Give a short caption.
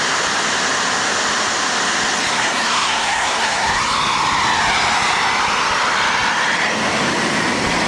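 TS-21 turbostarter, a small gas turbine run as a jet engine, running continuously.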